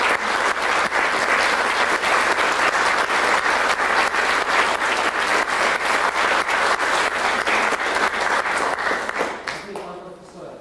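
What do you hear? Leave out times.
Theatre audience applauding.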